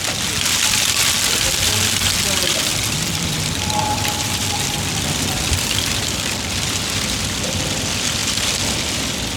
An eddy of wind formed at a street corner in Vinohrady (Prague) sets the dry leaves collected there into a phantom dervish.